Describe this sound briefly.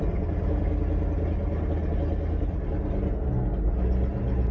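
Engine of a 1974 Chevrolet C60 truck, heard from inside the cab while driving.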